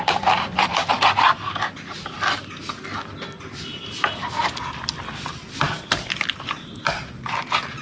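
Kitchen knife cutting raw chicken on a wooden cutting board: scattered taps and clicks of the blade against the board, with two sharper knocks in the second half.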